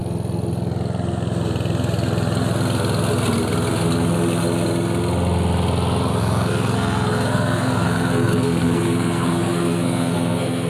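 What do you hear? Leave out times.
Walk-behind petrol lawn mower's 123 cc air-cooled single-cylinder four-stroke OHV engine running steadily under load while the blade cuts grass.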